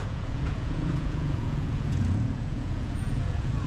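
Street traffic: a steady low rumble of vehicle engines with a faint haze of street noise above it.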